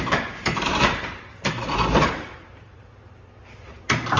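Clattering knocks and scraping of metal parts being handled. It goes quiet for about a second and a half past the middle, then starts again near the end.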